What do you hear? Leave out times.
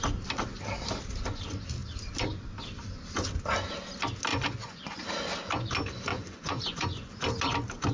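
Metal parts being handled and fitted by hand onto a skid steer's hydraulic pump drive shaft: scattered light clicks, taps and knocks of metal on metal.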